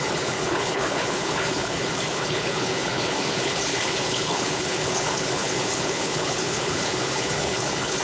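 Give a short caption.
Food frying in a pan of hot grease, a steady sizzle.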